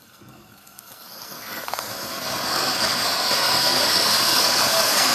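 Bhuichakra (ground-spinner firecracker) catching after being lit: a hiss starts faint about half a second in, builds over about two seconds and then holds as a loud, steady hiss.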